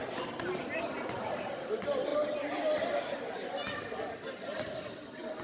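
Basketball bouncing and hitting a gym floor, with indistinct voices of players and spectators and a few short high squeaks, in a large echoing room.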